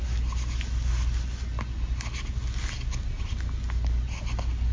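Two-week-old newborn baby hiccupping: several short, sharp hiccups roughly a second apart.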